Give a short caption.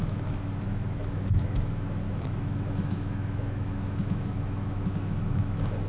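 Scattered faint computer mouse clicks over a steady low electrical hum.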